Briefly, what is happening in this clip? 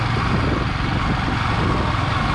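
Sport motorcycle's engine running with a steady note while it is ridden along a street, heard from the rider's seat along with road and wind noise.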